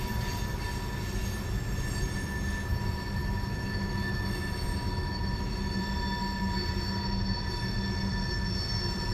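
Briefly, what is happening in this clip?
Freight train cars rolling around a sharp curve, their wheel flanges squealing against the rail in several high, steady tones that come and go, over a low rumble of the train.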